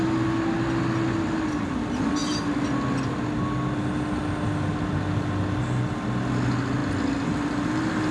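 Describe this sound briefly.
Case CX75C SR mini excavator's diesel engine running under load as it digs, with a hydraulic whine that rises and falls in pitch as the boom and bucket work.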